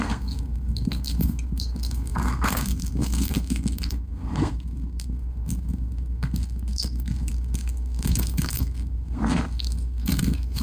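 Small hard debris such as beads, buttons, coins and sequins being handled and scattered over carpet with clumps of lint: irregular soft rustles and light clicks, with a few sharp clicks, the loudest about three-quarters of the way through. The vacuum cleaner is not running.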